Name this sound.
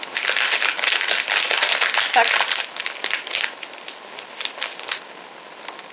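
plastic bag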